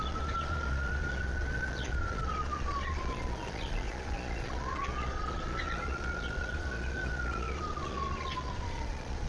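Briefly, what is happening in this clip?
A faint siren wailing.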